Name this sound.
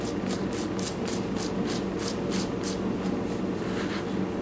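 paper towel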